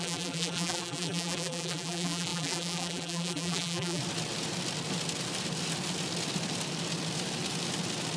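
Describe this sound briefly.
Steady cabin noise of a car driving at about 40 mph in heavy rain: a constant low engine and tyre hum under a hiss of rain and spray on the wet road.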